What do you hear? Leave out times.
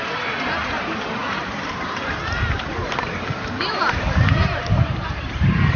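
Scattered shouts and calls from spectators and players at a rugby league game, heard at a distance, none clear enough to make out.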